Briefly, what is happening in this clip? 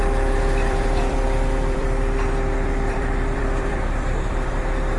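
Heavy diesel truck engine running steadily with a deep rumble.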